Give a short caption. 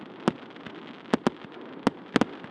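A 30 mm, 100-shot category 4 firework battery firing continuously.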